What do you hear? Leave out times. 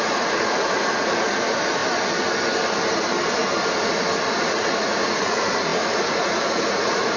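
Home-built KJ66 model gas turbine, a single-stage centrifugal-compressor jet engine, running steadily and loudly. Over the steady rush of noise a thin high whistle drifts slowly lower in pitch.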